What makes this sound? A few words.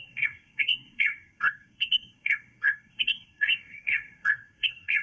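bulbul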